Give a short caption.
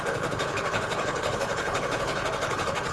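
Electric sewing machine stitching strips of scrapbook paper together.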